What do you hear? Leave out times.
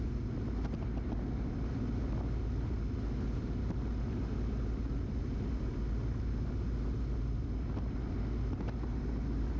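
Motorcycle cruising at road speed, heard from a camera mounted low by the front wheel: a steady, loud rush of wind and tyre noise with the engine running underneath.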